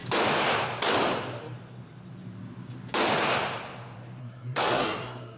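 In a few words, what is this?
gunshot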